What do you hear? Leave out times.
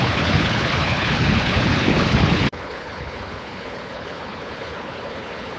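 Water rushing over rock ledges and through river rapids, with wind buffeting the microphone in low gusts.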